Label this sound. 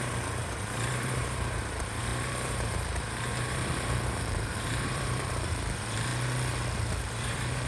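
snowblower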